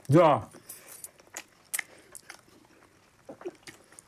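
Eating by hand: scattered small clicks and smacks of chewing and of fingers picking food off a plate, after one short spoken word near the start.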